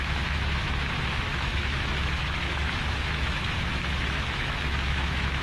Village Green Cir SE, Smyrna, GA, USA - Smyrna Market Village Pond
This is a pond with a fountain located in the Smyrna Market Village which is frequented by water fowl. It's near a road and sidewalk, so you can hear traffic sounds and bikes. There was a visitor sitting in the swing bench on the left while I was taking the recording.
Recorded with Tascam Dr-100mkiii with dead cat wind screen.